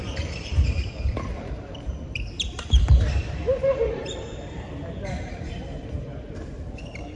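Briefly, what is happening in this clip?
Doubles badminton rally.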